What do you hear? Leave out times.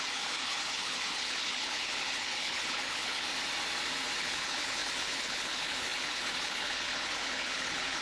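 Band sawmill running steadily, its wide steel blade sawing through a teak log.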